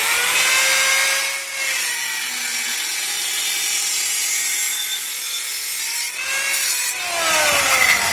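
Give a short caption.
Electric abrasive cutter machine cutting through steel angle iron.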